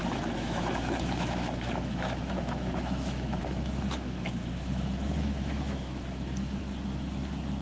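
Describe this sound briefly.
Four-wheel drive's engine running steadily as it climbs past and away along a rocky dirt track, with stones and gravel clicking and crunching under the tyres, slowly fading as it moves off.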